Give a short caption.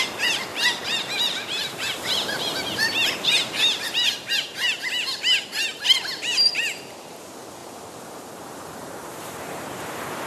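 Dolphins whistling underwater.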